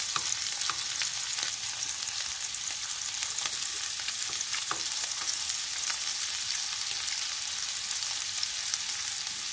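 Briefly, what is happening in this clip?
Meatballs and onions sizzling in hot oil in a non-stick frying pan, with light taps as wooden chopsticks prod and turn them.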